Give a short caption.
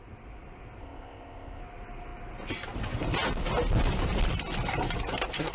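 Inside a car: steady road and engine noise.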